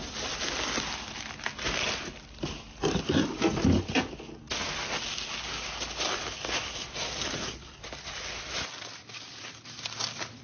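Bubble wrap and plastic packaging crinkling and rustling as it is handled and lifted out of a cardboard box, with a busier, louder stretch of crackling a few seconds in.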